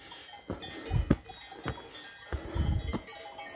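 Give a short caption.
Livestock bells ringing on an alpine pasture, over irregular footsteps on a rocky trail.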